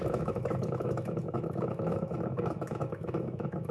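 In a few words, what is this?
coffee maker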